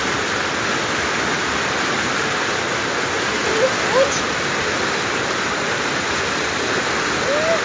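Fast whitewater rushing and churning at the foot of a concrete wall: a steady, even rush of water.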